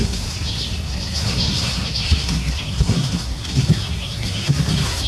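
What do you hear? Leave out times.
A gloved hand scraping and scooping loose potting mix inside a plastic container tipped on its side, feeling through the soil for potatoes at harvest: irregular soft rustles and dull thuds. Short high chirps sound faintly throughout.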